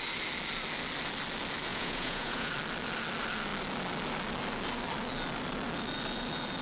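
Electric ducted fan of a Freewing F-5 RC jet whining steadily at low power as the model taxis on the runway, heard from its own onboard camera over a dense rushing noise.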